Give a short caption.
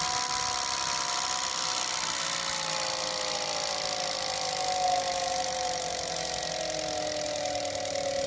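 Brushed DC electric motor run up on a single 12-volt battery.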